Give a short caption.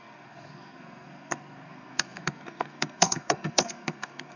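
Typing on a computer keyboard: a few separate key clicks.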